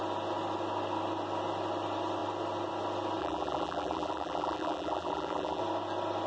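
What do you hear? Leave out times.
Electric wood lathe running with a steady motor hum while a hand-held chisel cuts into the spinning wooden spindle.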